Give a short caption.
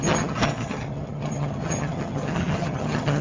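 Historic electric tram running on rails, heard from the driver's platform.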